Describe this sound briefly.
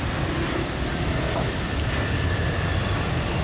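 Steady low outdoor background rumble.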